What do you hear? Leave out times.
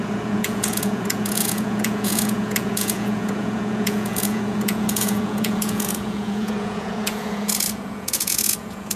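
Metalwork on a car's sheet-steel floor pan: clicks and taps over a steady low hum.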